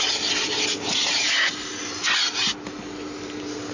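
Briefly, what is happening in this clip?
Car-wash vacuum hose nozzle sucking at a car's floor carpet: a steady motor hum under a rushing, scraping air noise. The noise surges and drops as the nozzle is worked along the carpet.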